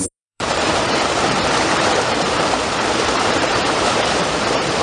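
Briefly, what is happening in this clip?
Sea surf surging and breaking against a concrete seawall and wave-breaking blocks, a continuous loud rush of water.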